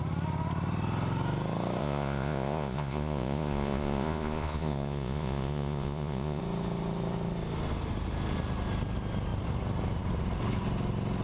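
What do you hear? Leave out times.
Harley-Davidson Night Rod Special's liquid-cooled V-twin under way, heard close up from the rear footpeg.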